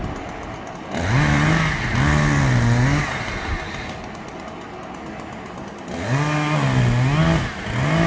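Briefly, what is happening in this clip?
A chainsaw revving up and down in several separate bursts as it cuts in the tree.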